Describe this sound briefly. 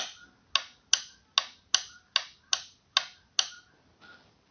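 Sharp metallic clicks from the exposed contact of an opened micro switch worked by a thin probe.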